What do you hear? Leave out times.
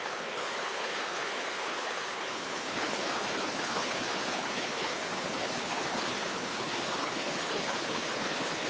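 Steady rush of a mountain stream cascading through a narrow rock gorge.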